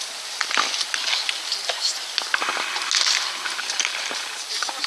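Baseballs popping into leather gloves during a game of catch: scattered sharp pops, with one loud, sharp smack about three seconds in.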